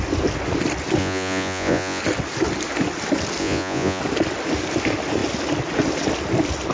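A palomino mare's hooves splashing through shallow floodwater on a wet trail: an uneven run of short, sharp splashes, with wind rumbling on the microphone near the start.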